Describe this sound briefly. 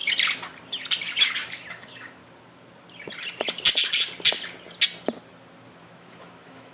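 Caged budgerigars chattering and squawking in bursts of quick, sharp chirps, with short quiet gaps between the bursts.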